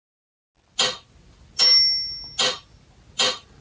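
Metronome clicking at 75 beats per minute as a count-in: four evenly spaced clicks, the second with a brief ringing tone.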